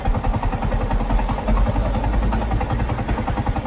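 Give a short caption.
Motorcycle engine idling steadily while stopped, picked up by the dashcam's microphone.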